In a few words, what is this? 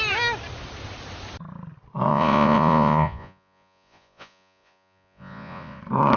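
bison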